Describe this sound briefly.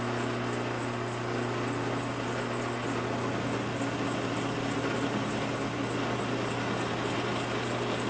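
Drill press motor running steadily while its bit cuts holes through 2-inch steel angle.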